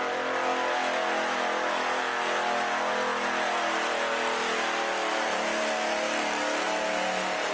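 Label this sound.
garden tractor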